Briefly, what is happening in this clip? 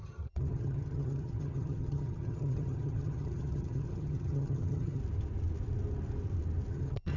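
Steady low rumble of a car on the move, road and engine noise.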